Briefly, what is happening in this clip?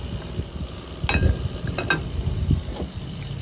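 Metal clinks of a spoon and a stovetop moka pot's metal parts as ground coffee is spooned into the pot and its top chamber is fitted on.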